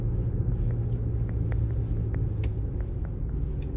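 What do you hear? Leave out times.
Steady low rumble of a car's engine and road noise heard from inside the cabin while driving, with a few scattered light clicks.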